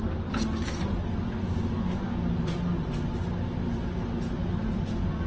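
Steady low hum of room and machinery noise, with a few faint clicks.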